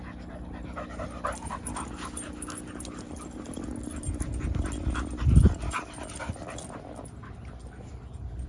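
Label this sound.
dog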